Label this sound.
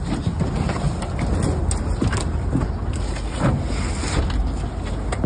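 footsteps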